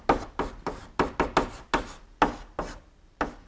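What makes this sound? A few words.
chalk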